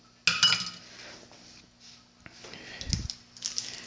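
Kitchen items handled on a granite countertop: a sharp clink with a brief ring about half a second in, then a few light knocks and a dull thump. Near the end comes a crinkling rustle as a paper sweetener packet is picked up.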